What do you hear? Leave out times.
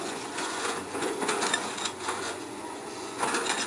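Komatsu PC220 hydraulic excavator's diesel engine running steadily while its bucket rips through brush, with repeated cracking and snapping of branches and woody shrubs.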